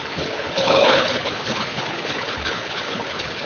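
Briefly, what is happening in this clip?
Steady rushing of water.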